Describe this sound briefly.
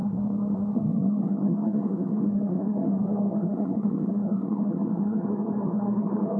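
Large 60-inch symphonic gong sounding in an unbroken wash of deep, overlapping tones, strongest in its low hum, with no separate strokes standing out.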